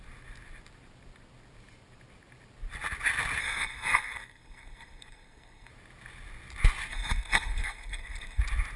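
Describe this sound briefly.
Action camera strapped to a beagle, its strap and housing rubbing and knocking as the dog moves.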